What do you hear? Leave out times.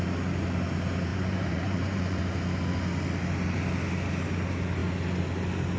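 Steady low hum with an even rushing noise over it.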